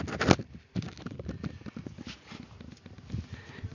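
A sharp clack as the camera is set down on the concrete floor about half a second in, then a run of light, irregular clicks and scuffs.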